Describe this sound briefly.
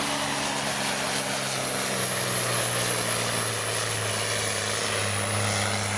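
Old Volvo N-series truck's tuned diesel engine at full throttle, pulling a weight sled, running hard and steady with a high turbo whistle.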